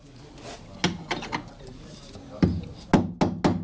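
Hammer taps driving a ball bearing by its outer ring into a heated Simson two-stroke engine crankcase. A handful of sharp knocks come at uneven spacing, the heaviest in the last second and a half.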